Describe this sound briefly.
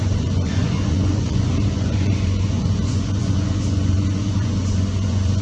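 Inside a carriage of an ER9P AC electric multiple unit rolling slowly: a steady low hum over an even rumble of running noise.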